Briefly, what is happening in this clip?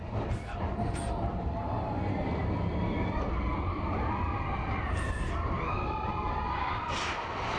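Mine-train roller coaster cars running along the track: a steady rumble and clatter of wheels on rail.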